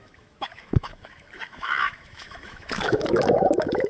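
Pool water splashing and sloshing around a handheld camera, with a loud rush of splashing in the last second as the camera is plunged under the surface.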